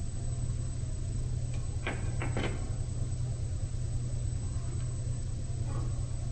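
Steady low hum throughout, with a short cluster of three or four crackling clicks about two seconds in as electrical tape is pulled from its roll.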